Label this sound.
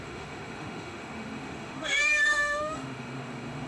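cat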